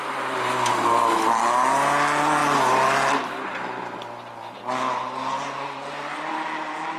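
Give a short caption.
Peugeot 106 rally car's engine revving hard under full throttle, its pitch climbing and dropping repeatedly with gear changes and braking for bends.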